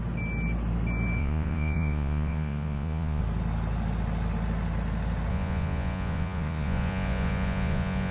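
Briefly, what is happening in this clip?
Yanmar ViO80 9-ton excavator's diesel engine running steadily as it levels soil with its bucket.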